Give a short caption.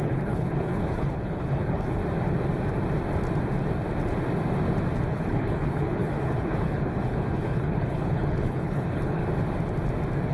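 Inside the cabin of a BMW Z4 at high Autobahn speed.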